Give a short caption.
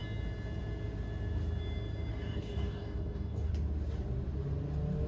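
Scania K230UB city bus's diesel engine and drivetrain.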